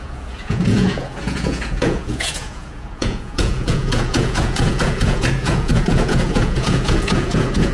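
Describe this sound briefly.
Fruit tea being made by hand.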